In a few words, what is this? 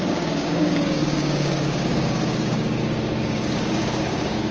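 truck engine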